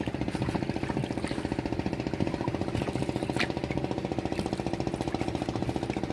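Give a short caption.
Small boat's motor running steadily under way, with water and wind noise.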